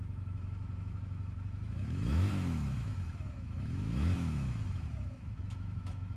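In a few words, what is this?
motorcycle engine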